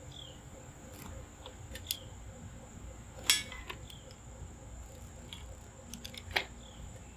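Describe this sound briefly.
A few sharp clicks and taps.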